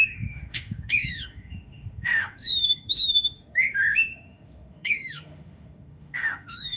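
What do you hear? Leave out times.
Oriental magpie-robin singing: rapid phrases of varied whistles, slurred notes and harsh chattering, separated by short pauses.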